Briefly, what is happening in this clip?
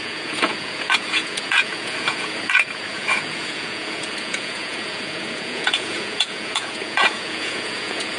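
Scattered sharp metallic clicks and clinks as a stainless steel Stanley vacuum bottle and its cup-cap are handled, unscrewed and tipped to pour, with a steady high-pitched tone underneath throughout.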